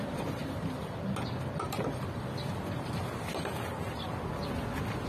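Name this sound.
hand tools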